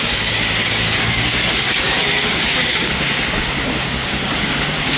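Steady watery hiss of rain and wet road, with the low engine hum of cars moving slowly past underneath.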